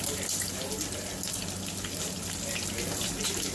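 Bacon and sausage patties sizzling in frying pans on high heat: a steady hiss with scattered crackles and pops of grease.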